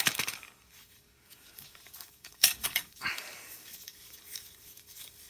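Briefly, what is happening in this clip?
A power steering pump being taken apart by hand: scattered small clicks and clinks of metal parts and a socket wrench being handled.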